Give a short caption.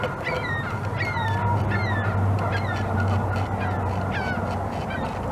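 North American beaver gnawing through a branch: a rapid run of small clicks and scrapes as its incisors cut the wood.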